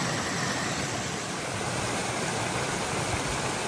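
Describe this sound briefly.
Running water rushing steadily, an even, unbroken noise with no pitch to it.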